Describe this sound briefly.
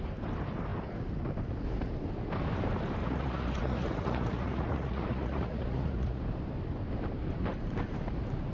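Wind rushing and buffeting over the camera's microphone on a fast bicycle descent, mixed with tyre noise on rough, patched asphalt. Scattered light clicks and knocks run through it.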